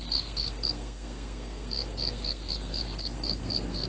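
Cricket chirping: a faint, regular run of short high chirps, about five a second, pausing for about a second roughly a second in before resuming.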